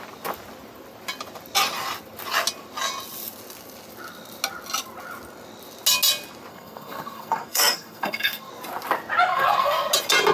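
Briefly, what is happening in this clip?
Metal utensils clinking and scraping on cast iron and a plate as baked catfish is lifted from a cast-iron pot with a fork and a ladle goes into the étouffée pot. Scattered light clinks.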